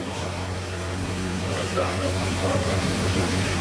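A pause in amplified speech: a steady low hum runs under faint voices murmuring in the hall, with a man's voice resuming loudly at the very end.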